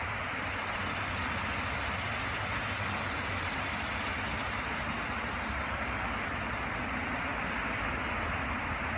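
River rapids running over rocks: a steady rushing of white water with a low rumble underneath.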